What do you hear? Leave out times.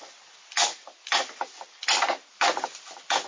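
Irregular sharp knocks and clatter of bamboo: poles dropped onto a pile and knocking together, and a machete chopping and splitting into bamboo.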